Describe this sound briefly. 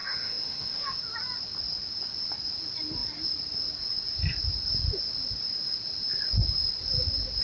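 Insects trilling in one steady, unbroken high note.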